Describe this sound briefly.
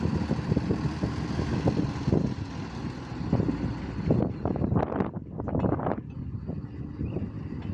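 Massey Ferguson 1035 DI tractor's diesel engine running steadily close by.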